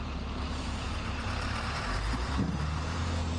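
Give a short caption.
Snowplow truck's engine running as it works the lot, its note shifting up and down several times, over a steady rush of wind noise.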